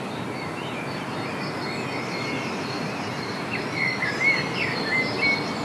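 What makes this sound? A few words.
birds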